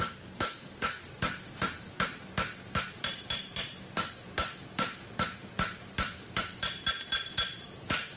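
Blacksmith's hand hammer striking red-hot steel on an anvil, a steady run of blows about three a second with some quick double taps. Each blow is followed by a short metallic ring from the anvil.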